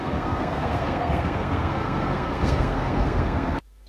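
Tram running, heard from inside the car: a steady rumbling noise with a faint steady whine. It cuts off suddenly near the end.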